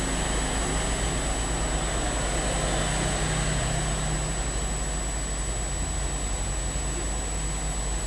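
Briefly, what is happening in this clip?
Steady outdoor urban background noise: a low rumble, with a faint constant high-pitched whine above it.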